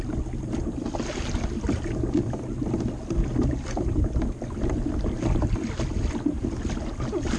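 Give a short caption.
Water sloshing and slapping against the hull of a Hobie pedal-drive fishing kayak as it moves through light chop, over a steady low hum, with frequent small splashes.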